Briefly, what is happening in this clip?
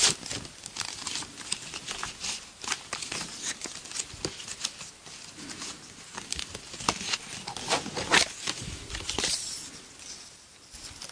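Palm leaf strips rustling and crinkling as they are folded and pulled through a woven palm pineapple by hand, in faint, irregular crackles and scrapes.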